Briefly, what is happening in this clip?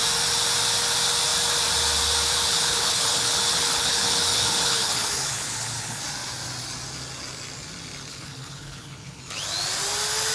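Corded electric hand drill running in three separate bursts.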